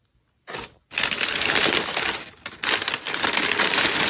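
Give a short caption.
Crumpled brown kraft packing paper being pulled back and crinkled in a cardboard box.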